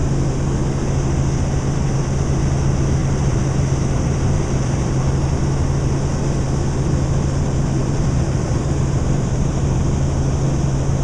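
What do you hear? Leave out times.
Helicopter noise heard inside the cabin in flight: a steady, loud drone of rotor and engine with a strong low hum and a hiss above it.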